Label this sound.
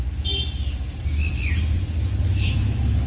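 vehicle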